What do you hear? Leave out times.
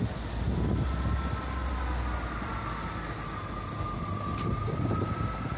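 Class 158 diesel multiple unit pulling away under power.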